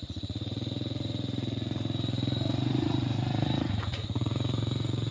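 Small motorbike engine running as the bike pulls away along a dirt track, its note rising a little in the middle and easing about three and a half seconds in.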